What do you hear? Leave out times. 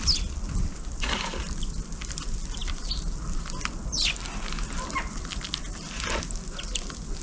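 Small birds at a winter feeder: scattered short, high calls and many faint ticks.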